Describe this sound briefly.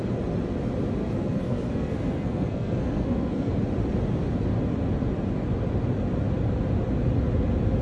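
Express car wash tunnel machinery heard from inside the car.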